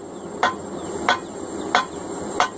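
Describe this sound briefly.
Blacksmith's hand hammer striking a red-hot 3/4-inch rebar bar on an anvil, drawing it down to a taper.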